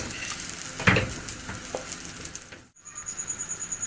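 Metal spoon scraping and knocking against a steel kadai as a fried, coarsely ground poppy-seed and fennel mixture is tipped into hot ghee and gram flour, with a light sizzle. After an abrupt break near three seconds, a cricket chirps in a fast, steady, high pulse.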